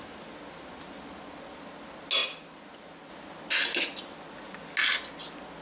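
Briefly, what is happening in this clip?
Metal spoon and fork clinking and scraping on a ceramic plate.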